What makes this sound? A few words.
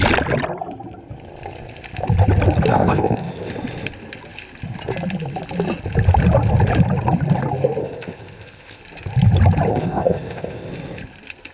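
diver bubbles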